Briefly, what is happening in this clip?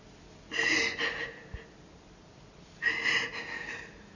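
A young woman's ragged, gasping breaths as she sobs, coming in uneven bursts with short pauses between.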